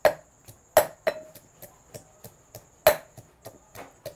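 Metal pestle pounding garlic in a steel mortar: sharp metallic knocks with a short ring, about three strokes a second, a few of them much harder than the rest.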